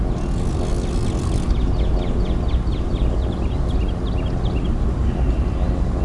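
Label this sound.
bird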